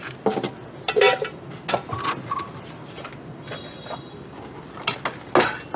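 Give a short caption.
Scattered handling noises in a small room: light knocks, clicks and rustles as a man takes a pith helmet down from its hook and gathers up clothing.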